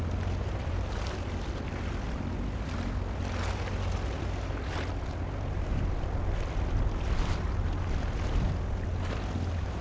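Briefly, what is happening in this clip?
Wind gusting on the microphone over a steady low rumble, in repeated short buffets.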